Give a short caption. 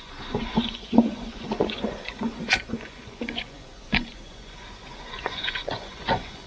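Handling noise from a spinning rod and reel: rustling and scattered light knocks.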